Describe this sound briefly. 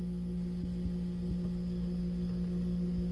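Steady low electrical hum, mains-like, with a few faint clicks.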